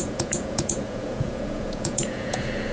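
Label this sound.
computer mouse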